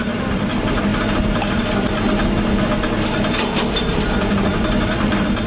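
Steady hum of running workshop machinery, with scattered light clicks and knocks.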